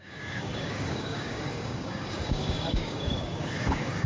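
Outdoor street noise from road traffic: a steady rumble and hiss that fades in at the start, with a few faint knocks.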